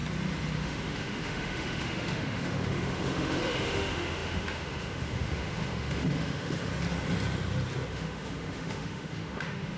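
Wooden pestle pounding in a clay mortar while making Thai papaya salad, heard as a few dull knocks about five and a half to six and a half seconds in. They sit over a steady low rumble like passing road traffic.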